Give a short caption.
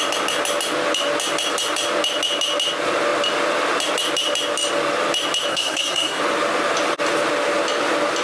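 Hand hammer striking red-hot steel on an anvil in quick, steady blows while forging an S hook; the anvil rings on under the strikes.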